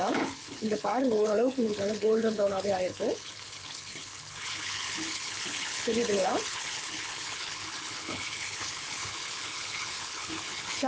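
Mutton chops frying in hot oil in an iron pan, with a steel spatula turning the pieces. The sizzle grows much louder about four seconds in, then holds steady.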